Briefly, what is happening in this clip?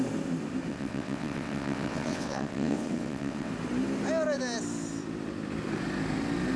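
Motorcycle engines running and being revved, the pitch rising and falling repeatedly.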